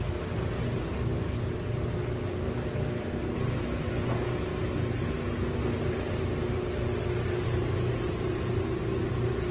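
Single-disc rotary floor buffer running steadily while screening a hardwood floor: a constant motor hum over the even hiss of the spinning pad on the wood.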